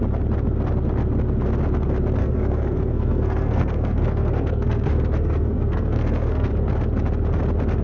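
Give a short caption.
Steady wind rushing over the microphone of a moving motorcycle, over the constant low drone of a Kawasaki VN750 Vulcan's V-twin engine holding an even speed.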